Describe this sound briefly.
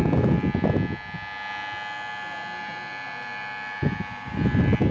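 Electric hair clipper running with a steady high hum.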